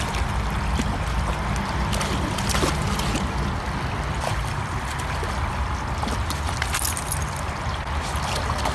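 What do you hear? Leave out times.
Shallow creek water running steadily, with scattered small splashes and ticks from a dog wading in it.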